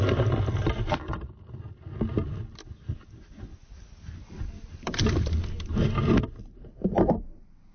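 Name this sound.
boat handling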